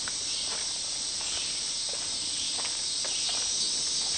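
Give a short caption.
Steady, high-pitched chorus of insects in summer woods.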